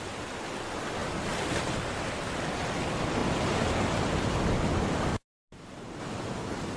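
Sea surf washing onto a sandy beach, a steady rushing noise that grows louder over several seconds. It cuts out to a moment of silence about five seconds in, then resumes.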